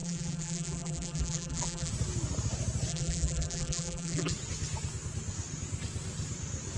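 A steady low mechanical rumble with a constant low hum, like a motor running, swelling a little in the middle.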